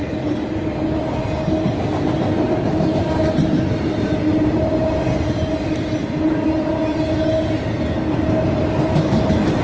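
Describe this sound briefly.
Freight train of autorack cars rolling past close by, its wheels running steadily on the rails with a steady tone underneath.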